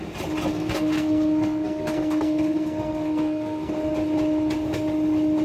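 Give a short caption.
Electric local train's horn sounding four long blasts on one steady pitch.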